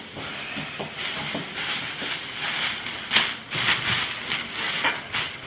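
Irregular rustling and crinkling of gauze and paper drapes handled by gloved hands pressing and wiping at a draining abscess incision, with a few sharper crackles about midway and near the end.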